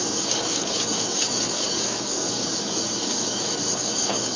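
Bookbinding plough blade being sharpened by hand on wet, soapy 500-grit sandpaper laid on glass, rubbed back and forth and in circles: a steady wet grinding of the blade edge on the abrasive.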